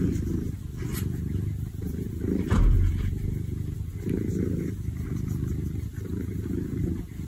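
A tabby cat purring steadily while having its chin scratched, the purr swelling and easing in slow waves. A single thump a little under three seconds in.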